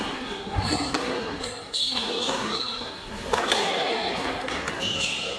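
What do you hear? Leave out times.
Squash rally.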